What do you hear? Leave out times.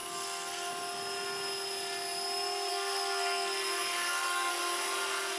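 Electric RC helicopter in flight: a T-Rex 500 with a four-blade rotor head and a brushless motor. A steady motor and gear whine sits over the rotor blade noise, swelling and fading in loudness as the model flies past.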